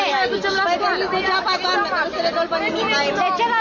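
Speech only: several women talking over one another in an agitated group argument.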